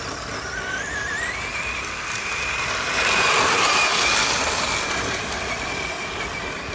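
RC short-course truck's motor whining, the pitch rising as it accelerates and then holding steady. It grows loudest about two and a half to three and a half seconds in as the truck passes close by, its tyres throwing dirt.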